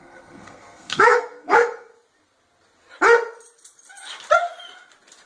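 Young Alaskan Malamute barking four times, wary barks at a skeleton dog toy: two in quick succession about half a second in, then two more spaced about a second apart, the last one softer.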